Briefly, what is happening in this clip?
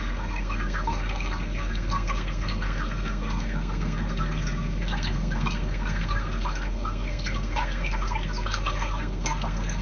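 Aquarium water trickling and dripping as a steady patter of tiny pops, over a constant low hum.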